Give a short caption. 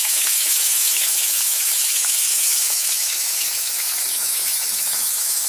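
Koi fish (climbing perch) deep-frying in hot oil.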